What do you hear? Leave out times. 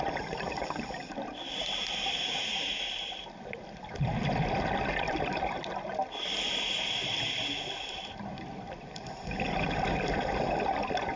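Scuba diver breathing through a regulator underwater: the demand valve hisses on each inhalation, alternating with gurgling bursts of exhaled bubbles, about five breaths in a slow, even rhythm.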